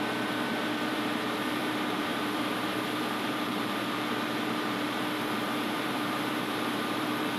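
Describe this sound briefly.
A steady power-tool whir with a faint steady hum, shifting slightly at each cut.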